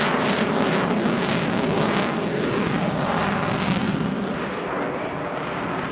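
Jet noise of an Avro Vulcan bomber's four Rolls-Royce Olympus turbojets in flight: a loud, crackling rumble. It turns duller and dips slightly about three and a half seconds in, then swells again near the end.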